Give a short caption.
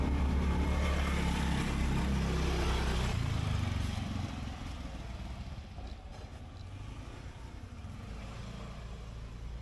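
A motor vehicle passing close by.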